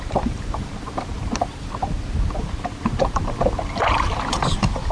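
Water lapping against a bass boat's hull, with a low wind rumble on the microphone and scattered light ticks and taps. A louder, noisier flurry comes about four seconds in.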